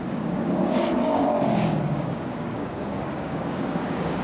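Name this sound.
bus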